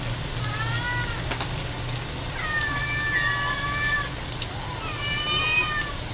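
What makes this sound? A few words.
cat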